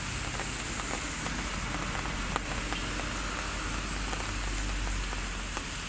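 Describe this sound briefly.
Light rain (drizzle) pattering, with many small scattered drop ticks over a steady hiss.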